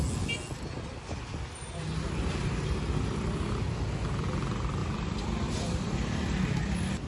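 Busy street traffic: car and motorcycle engines running and moving, with motorcycles passing close by.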